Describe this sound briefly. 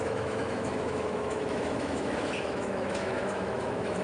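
Interior noise of a city bus driving along.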